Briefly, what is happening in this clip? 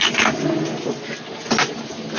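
Light metallic clicks and clinks as the finned valve cover is seated on a BMW R100 boxer engine's cylinder head and its centre nut is run in with a nut driver. There are a handful of separate clicks.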